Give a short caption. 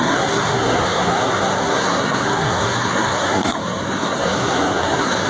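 Heavy rain pouring down in a severe thunderstorm: a steady, even hiss.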